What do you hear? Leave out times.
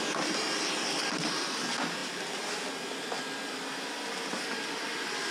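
IKOHS Netbot S15 robot vacuum cleaner running, a steady fan hum with a faint high whine, sweeping up debris sprinkled on the floor.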